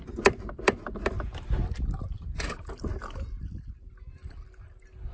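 Scattered clicks and knocks over a low rumble, which die away about three seconds in, leaving a faint steady hum.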